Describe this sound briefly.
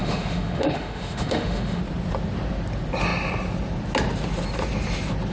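Plastic trim cap on a truck's sun visor mount being pried off and handled: about five sharp plastic clicks and some rubbing, over a steady low hum.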